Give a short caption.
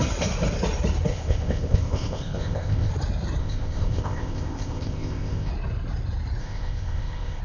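Autorack freight cars rolling past on the rails: a steady rumble with wheel clatter and a hiss.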